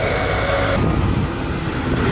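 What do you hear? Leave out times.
A heavy diesel semi-truck hauling a shipping container passes close by.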